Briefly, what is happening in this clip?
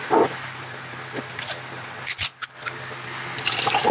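A glass set down on a wooden table with a few sharp knocks.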